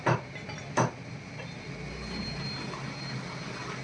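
Two sharp knocks about a second apart near the start, a butcher's cleaver striking a wooden log chopping block, followed by steady background noise with a constant high hum.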